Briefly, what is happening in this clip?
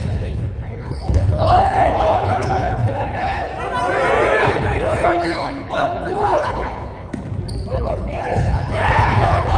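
Volleyball rally in a gym.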